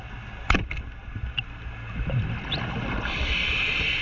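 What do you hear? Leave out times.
Scuba diver breathing underwater, heard through a camera housing.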